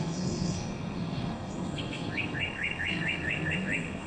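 Songbird calling over a steady low background rumble: high twittering at first, then, from about halfway, a quick run of about eight repeated down-sliding chirps, about four a second.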